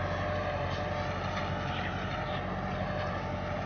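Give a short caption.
Massey Ferguson 375's four-cylinder diesel engine running steadily under load as it pulls a 16-disc offset disc harrow through tilled soil.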